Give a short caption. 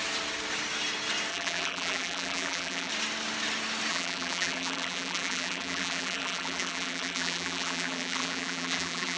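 Horizontal hydraulic baling press running: a steady, loud mechanical noise of its motor and hydraulic power unit.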